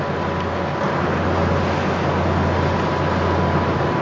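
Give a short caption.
Steady low drone of an inland cargo motor ship's diesel engine as the vessel passes, under a constant hiss of wind and water, with a faint steady whine.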